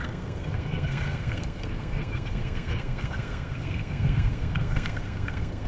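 A spinning reel cranked in short bursts, whirring as line is wound in on a hooked smallmouth bass. Wind rumbles on the chest-mounted microphone underneath.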